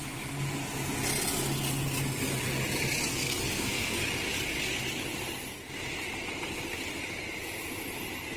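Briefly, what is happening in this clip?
Diesel-hauled passenger train passing close by.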